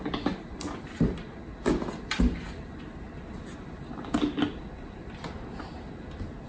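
Irregular soft knocks and slaps on a cardboard box as a baby's hand pats at it, with the loudest thumps about one to two and a half seconds in and a few more around four and a half seconds.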